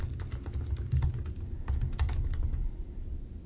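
Typing on a computer keyboard: a quick run of key clicks entering a short search phrase, stopping about three seconds in.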